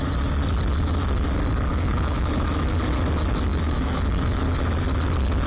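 Steady, loud wind rush on the mount camera's microphone, mixed with a KTM Duke 390's single-cylinder engine running at highway speed, around 100 to 120 km/h.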